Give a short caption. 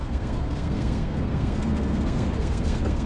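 Jet airliner cabin noise from an Airbus A350-1000: a loud, steady low rumble.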